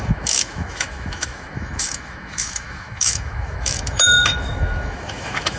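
Hand tools working on an engine bolt: a few scattered light clicks, then one sharp metallic clink that rings briefly about four seconds in, a steel wrench striking metal.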